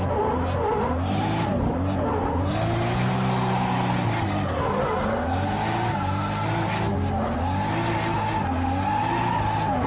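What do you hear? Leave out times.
Inside the cabin of a Toyota Chaser JZX100 drift car: its turbocharged JZ straight-six revs up and falls back over and over through a drift run, with the tyres squealing and skidding.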